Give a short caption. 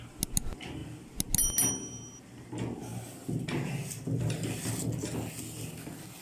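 Hand-cranked metal meat grinder grinding chocolate wafer bars, the handle turning and the auger crunching and rattling in an uneven rhythm.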